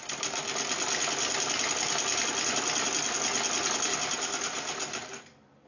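Black domestic sewing machine stitching a seam, running up to speed over about the first second, then a rapid, even run of needle strokes that stops about five and a half seconds in.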